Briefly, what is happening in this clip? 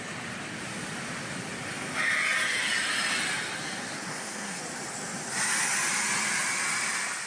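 Class 52 steam locomotive hissing steam.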